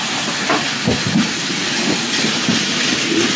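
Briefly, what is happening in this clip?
Steady hiss with a few faint, scattered clicks and knocks of plastic toy train pieces being handled on a wooden floor.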